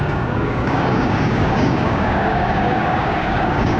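Steady rushing background noise with no distinct event.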